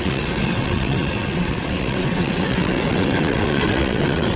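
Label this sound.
freight train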